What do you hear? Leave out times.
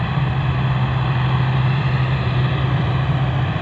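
Combine harvester running steadily while cutting rice: a continuous low engine drone with a constant hum.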